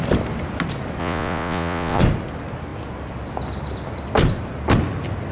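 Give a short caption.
Doors being shut: a few light clicks and knocks.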